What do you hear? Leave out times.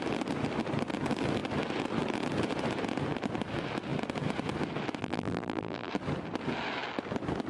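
Fireworks crackling in a dense, continuous rattle of pops.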